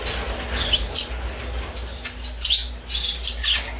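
Caged finches chirping: short high chirps every second or so over a steady low hum, with one brief sharp click-like noise near the end.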